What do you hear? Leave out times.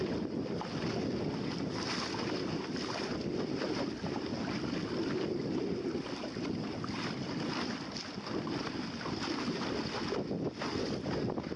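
Wind blowing across the microphone and water splashing against the hull of a small sailboat under way: a steady rush with frequent short splashes.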